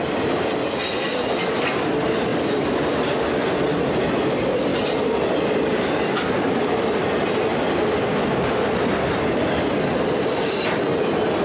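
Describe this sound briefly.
Long freight train of autorack cars rolling past close by: a loud, steady rolling noise of wheels on rail. Short high-pitched metal squeals come and go several times over it.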